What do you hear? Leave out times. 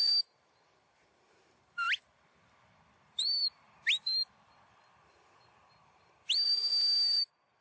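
Shepherd's whistle commands to a working sheepdog.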